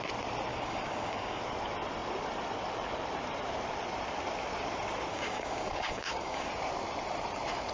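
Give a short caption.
Steady rush of water running through a beaver dam of piled sticks.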